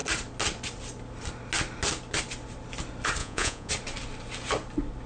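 Deck of oracle cards being shuffled and handled by hand: about a dozen separate sharp card snaps and taps, spaced irregularly.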